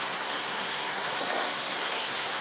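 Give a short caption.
Kobashi rotary puddling harrow churning mud and water in a flooded rice paddy behind a semi-crawler tractor: a steady, loud rushing and splashing of water.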